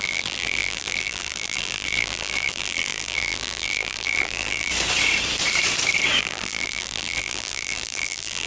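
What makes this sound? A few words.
cricket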